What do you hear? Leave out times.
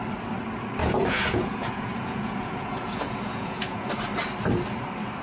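Scattered knocks and clunks of handling kitchen things, including a microwave tray.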